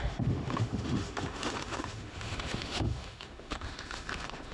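Paper envelope rustling and crinkling as it is handled, with scattered taps and knocks, the sharpest a little over two and a half seconds in.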